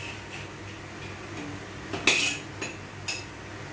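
Metal spoon clinking and scraping against a pan of stir-frying greens: a few sharp clinks, the loudest about two seconds in.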